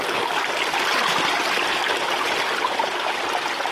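Shallow rocky stream trickling and babbling steadily over stones.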